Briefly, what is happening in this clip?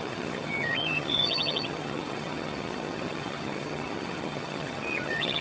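Steady rush of river water pouring over a dam weir into rapids.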